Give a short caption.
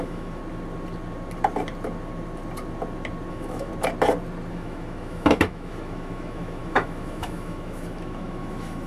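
Scattered light clicks and taps of a plastic cooling fan and its metal retaining clip being worked onto an electric motor shaft by hand.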